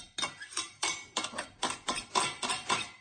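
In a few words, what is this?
spoon and bowl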